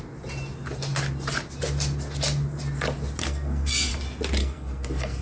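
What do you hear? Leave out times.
Tarot cards being shuffled and handled by hand: a run of light, quick card snaps and flicks.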